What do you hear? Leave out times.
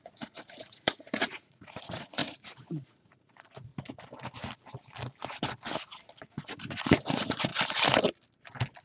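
Plastic shrink-wrap and foil trading-card pack wrappers crinkling and tearing as a box is opened and its packs are pulled out and torn open, in irregular bursts with a few sharp crackles.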